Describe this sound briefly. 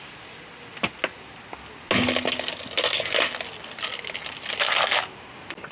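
A car tyre rolling onto objects and crushing them.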